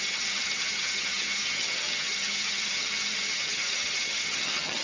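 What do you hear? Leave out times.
Sawmill band-saw line and its log conveyors running.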